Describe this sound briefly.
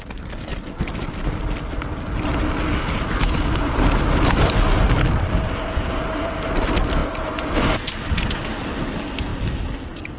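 Wind buffeting the microphone on a moving bike: a loud, rumbling rush that swells and eases.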